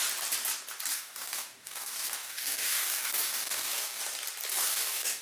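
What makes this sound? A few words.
packaging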